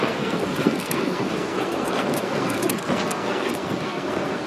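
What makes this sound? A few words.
ambient noise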